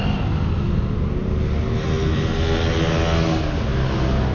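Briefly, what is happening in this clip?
Road traffic on a wide city avenue: a steady low engine rumble.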